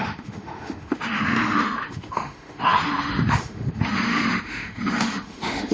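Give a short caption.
Staffordshire Bull Terrier growling in play while worrying a tyre, with many short knocks and scrapes mixed in.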